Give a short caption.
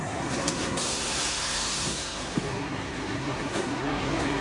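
Stockholm metro C14 train standing at a platform with its doors open: a steady low electrical hum under a general rush of noise.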